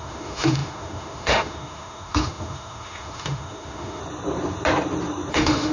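Metal ladle knocking against the inside of a stainless steel soup pot while stirring: five sharp clinks, unevenly spaced, over a faint steady hum.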